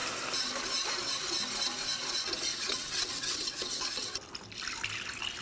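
Turkey broth being poured into a copper saucepan of butter-and-flour roux while a wire whisk stirs through it: liquid splashing and a whisk working the thickening gravy. The sound thins out a little before four and a half seconds in.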